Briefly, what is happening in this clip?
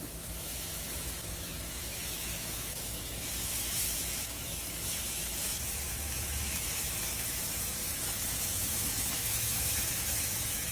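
Bacon-wrapped chorizo sausages sizzling steadily on a charcoal grill grate over hot coals.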